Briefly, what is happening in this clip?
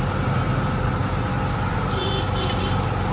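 A motor engine running steadily: a continuous low hum with a few constant tones, unchanging throughout.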